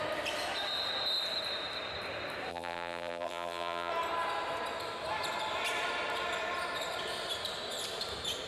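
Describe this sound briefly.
Basketball bouncing on a hardwood gym floor during play, under steady background chatter from players and spectators, echoing in a large hall.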